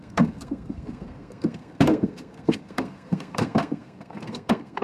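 A freshly landed barracuda thrashing on a boat's fibreglass stern step as it is held down: a run of about nine sharp, irregular slaps and thuds, over a steady rush of water along the hull.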